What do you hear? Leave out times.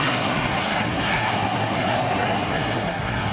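Dassault Falcon 50 business jet's three Honeywell TFE731 turbofans spooling up to takeoff power.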